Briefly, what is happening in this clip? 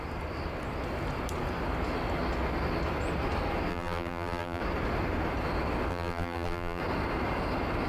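Electric freight train approaching.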